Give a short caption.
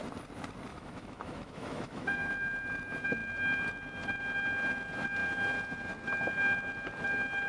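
Vehicle moving along a dirt road, heard from inside the cabin as steady road and engine rumble.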